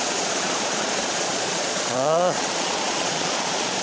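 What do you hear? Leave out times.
Steady rush of a waterfall cascading over mossy rocks into a pool.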